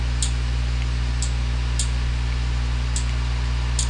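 Five light, sharp clicks at uneven intervals over a steady low electrical hum: a pen stylus tapping and drawing on a tablet.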